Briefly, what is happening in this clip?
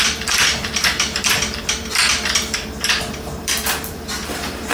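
Rapid, irregular light clicking and rattling of a metal caster wheel being screwed by hand into the leg of a steel-frame rolling cart, its swivel and wheel clattering as it turns.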